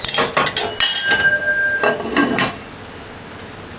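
A metal spoon and pot lid clanking and scraping against a metal cooking pot: a quick run of clanks over the first few seconds, the loudest strike about a second in leaving a ringing tone for about a second.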